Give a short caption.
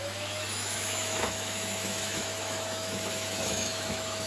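A few clicks and knocks as plugs are pushed into a wall extension lead.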